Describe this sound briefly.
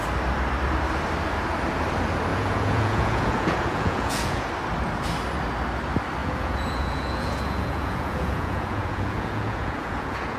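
Steady city road traffic from a busy multi-lane road: cars and buses passing continuously, with no single event standing out.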